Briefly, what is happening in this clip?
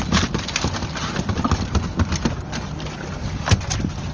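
Boat engine idling with a steady low hum, under irregular knocks and rattles from a lobster hoop net's wire frame and mesh being handled.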